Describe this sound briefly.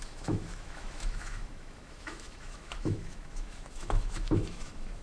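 Handling noise of gloved fingers pressing new rubber seals into the grooves of a motorcycle brake caliper held in a vise: rubbing and scattered soft knocks against the caliper and vise, about five louder knocks at uneven intervals.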